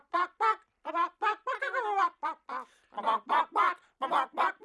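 Chicken-style clucking and squawking from the Robot Chicken character: a quick run of short pitched clucks with a few longer, drawn-out squawks, loudest in the second half.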